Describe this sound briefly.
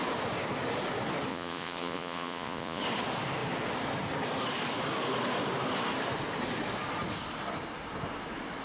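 Train running past on the rails, a loud rumble and clatter with brief falling wheel squeals.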